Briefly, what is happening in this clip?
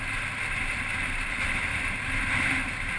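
Motorcycle riding downhill on the open road: steady engine drone mixed with wind rushing past the bike-mounted camera.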